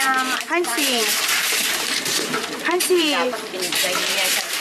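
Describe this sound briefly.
People talking, with a child's high voice among them, in short phrases through the whole stretch, over a faint steady hum.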